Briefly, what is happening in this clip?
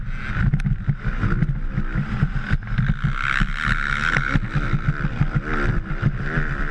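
Motocross bike engine revving hard and falling back again and again as the rider accelerates, shifts and brakes through the track's turns, with wind and bump noise buffeting the helmet-mounted camera.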